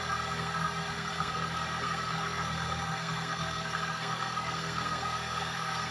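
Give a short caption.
A steady hum with a faint held whine above it, unchanging throughout, like a motor or engine running at constant speed.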